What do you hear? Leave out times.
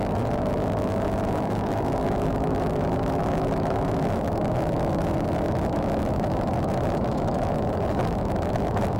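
Mercedes-Benz C63 AMG's V8 pulling hard under sustained acceleration at high speed, its note rising slowly in pitch over heavy road and wind noise, heard from inside the car.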